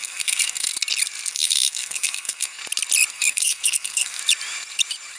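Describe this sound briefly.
Tools and bolts clicking and rattling against metal as bolts are fitted back in a car's engine bay.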